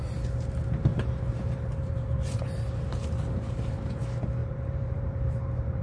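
A steady low hum with a faint constant tone above it, broken by a few light clicks and taps, the sharpest about half a second in.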